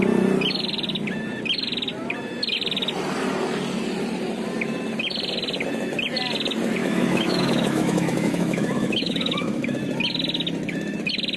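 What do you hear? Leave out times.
Prinia (prenjak) calling.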